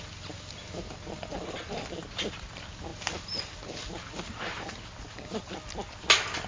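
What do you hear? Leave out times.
Vervet monkeys calling in a troop.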